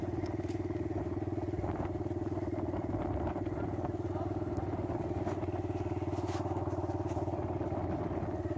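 Motorcycle engine running at a steady speed while riding, heard from on the bike.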